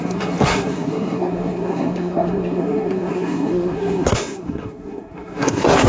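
A few sharp knocks, then a loud burst of rustling and scraping near the end, over a steady low hum.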